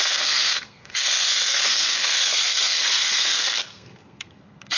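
Ryobi cordless drill spinning a garden auger into dry soil, running in three stretches: it stops briefly just under a second in, runs again for about two and a half seconds, then comes back in a short burst near the end, with a single click in the last gap.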